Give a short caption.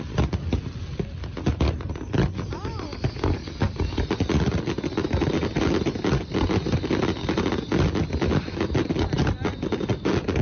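Fireworks display: a dense, rapid barrage of bursting aerial shells, bang after bang.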